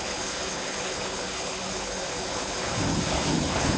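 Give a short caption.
Automatic band-saw toilet paper roll cutting machine starting up.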